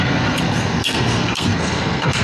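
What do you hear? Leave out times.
Isuzu NPR drum brake shoes and their springs being handled during a brake lining change, with irregular small metal clicks and clinks over a steady background noise.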